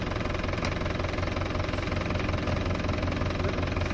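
Tractor's diesel engine idling steadily with a low, even hum.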